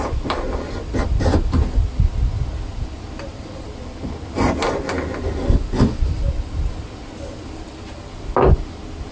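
Small block plane shaving a thin strip of ash in a planing board: a few short push strokes of the blade across the wood, in two groups, then one sharp knock near the end.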